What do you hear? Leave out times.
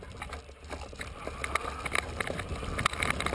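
Riding noise of a mountain bike on dirt singletrack, heard from a camera mounted on the rider or bike: tyres crunching over dirt, the bike rattling and jolting over bumps, and wind rumbling on the microphone.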